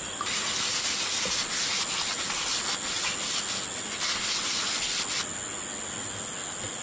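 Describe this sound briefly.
Folded paper towel rubbing cooking oil across the plate of a hot sandwich maker.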